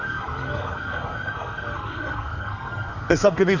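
Emergency vehicle sirens wailing, several rising-and-falling tones overlapping. A man's voice comes in near the end.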